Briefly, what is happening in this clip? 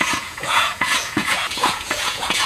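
A bamboo stick stirring crickets roasting in a large metal wok over a fire.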